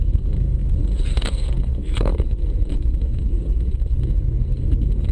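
Steady low rumble of a four-wheel-drive vehicle's engine and tyres on a snow-packed road, heard from inside the cab. There are two short knocks about one and a half and two and a half seconds in.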